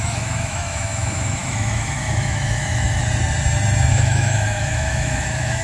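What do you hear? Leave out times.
TC-3 toy drone's small propeller motors whining in flight, the pitch wavering up and down as it is steered and holds position.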